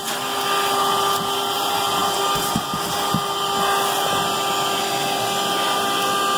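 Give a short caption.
Vacuum cleaner running steadily with a high motor whine, its hose nozzle sucking over car floor carpet.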